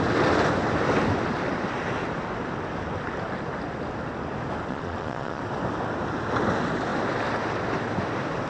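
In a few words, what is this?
ocean waves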